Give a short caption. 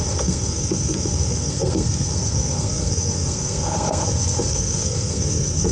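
Steady high-pitched shrilling of an insect chorus, with scattered light knocks and clicks from handling gear in a wooden boat.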